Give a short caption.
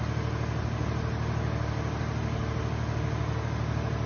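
Portable car baler's hydraulic power unit running steadily, a constant low drone with a steady hum, while its grapple crane works.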